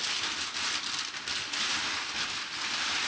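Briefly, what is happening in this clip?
Crumpled brown kraft packing paper rustling and crinkling as hands pull it out of a cardboard box, with several louder swells as handfuls are lifted.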